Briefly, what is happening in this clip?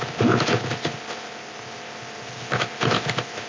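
Computer keyboard typing in three short bursts of keystrokes.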